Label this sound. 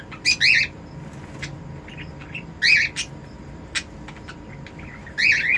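cockatiel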